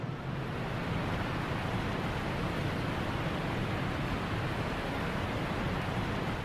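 Steady rushing of water pouring over the Horseshoe Falls at Niagara, fading out near the end.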